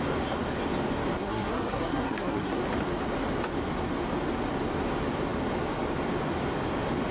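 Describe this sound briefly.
Steady flight-deck noise of an Airbus A330 on final approach: an even rushing rumble with a faint high whine.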